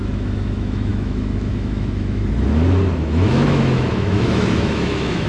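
Jeep Grand Cherokee 4.0 inline-six idling steadily, running again after a no-start. Past the middle, a louder rising-and-falling engine sound with a hiss swells for about two seconds, then settles back to idle.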